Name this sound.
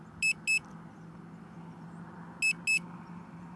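drone controller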